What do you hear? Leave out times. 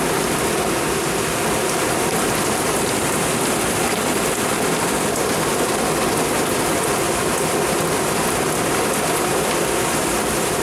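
Torrential rain pouring down in a steady, dense hiss, with scattered sharp ticks of drops striking nearby surfaces.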